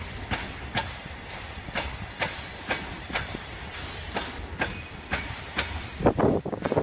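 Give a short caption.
Goods train's freight wagons rolling past with a steady rumble, their wheels clattering over the rail joints in a fast, regular run of clicks.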